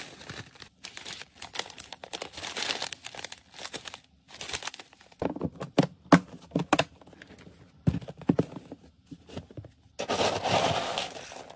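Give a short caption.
Plastic food bags crinkling and being torn open, with dry cat kibble and dried greens poured out and clattering into plastic containers. It comes in separate bursts with short pauses between.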